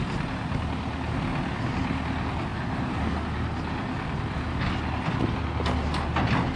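Heavy machinery's engine running steadily with a constant low hum, and a few sharp clicks near the end.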